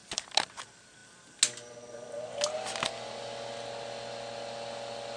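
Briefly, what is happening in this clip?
A few handling clicks.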